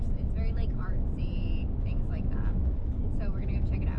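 Steady low road and engine rumble inside the cabin of a moving Ram ProMaster camper van.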